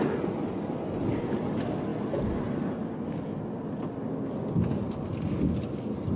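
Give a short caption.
Steady low noise of a car moving slowly, heard from inside its cabin.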